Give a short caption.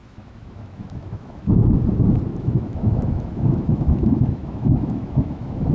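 Thunder over steady rain.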